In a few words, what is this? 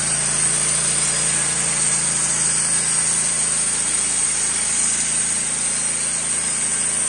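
sawmill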